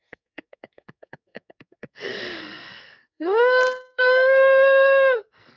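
A woman laughing: a quick run of short staccato chuckles, then a breathy gasping laugh that falls in pitch. It ends in a rising, long-held high vocal "eee", the loudest part.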